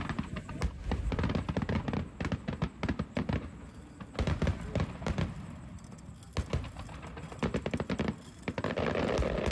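Fireworks display: a rapid barrage of aerial shell bursts, with bangs and crackling coming thick and fast. There is a heavy cluster of bangs about halfway through, a single sharp bang a little later, and dense crackling near the end.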